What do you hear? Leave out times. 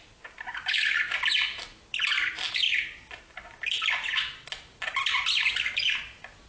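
Parakeet chattering.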